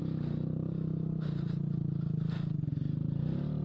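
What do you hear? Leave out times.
2014 Honda Grom's 125 cc single-cylinder engine running at a steady pace while the bike rides on a sandy trail.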